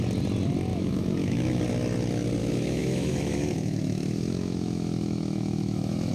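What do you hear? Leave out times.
Motorcycle engine running and revving unevenly at low to middling revs, its pitch wavering as the throttle is worked, on a dirt bike bogged in deep mud and being pushed by helpers.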